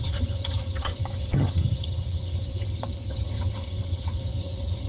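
Handling noises as an Arduino Uno circuit board is fitted onto standoffs on a wooden base plate: a sharp click about a second in, then a louder, deeper knock, followed by lighter taps and rubbing.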